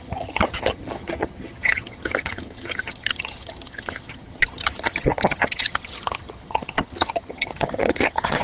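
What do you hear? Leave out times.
Close-miked chewing of crunchy food: a dense, irregular run of sharp crunches and mouth clicks.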